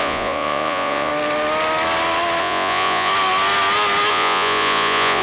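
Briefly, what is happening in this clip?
Dwarf race car's engine heard from on board under racing load, climbing in pitch as it accelerates and dropping sharply as the driver lifts, several times over.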